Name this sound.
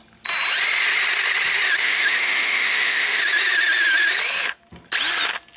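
drill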